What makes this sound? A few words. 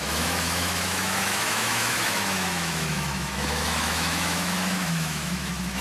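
engine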